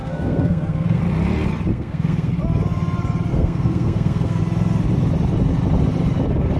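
Motorcycle engine running steadily while riding, with low rumble throughout.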